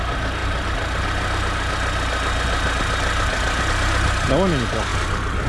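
Lada Niva Travel's four-cylinder petrol engine idling steadily, heard with the bonnet open.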